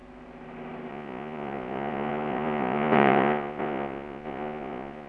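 A car's engine running as the car drives up and pulls in. It grows louder to a peak about three seconds in, then eases off as the car slows to a stop.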